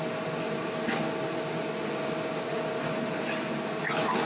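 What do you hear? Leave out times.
Mushroom cream sauce simmering and bubbling in a pan over a gas burner, under a steady hum.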